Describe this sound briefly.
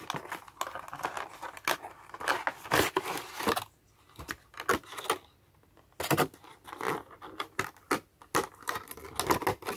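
Card-and-plastic retail packaging of a charging cable being handled and opened.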